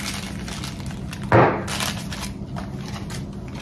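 A Funko blind box and its contents being handled, with faint rustles and small clicks, and one loud, short thump about one and a half seconds in.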